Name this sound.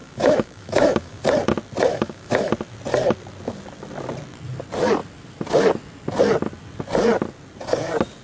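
coconut grater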